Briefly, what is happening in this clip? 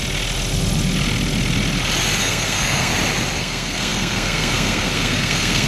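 Helicopter in flight with its doors off: steady rotor and engine noise mixed with wind rushing through the open cabin.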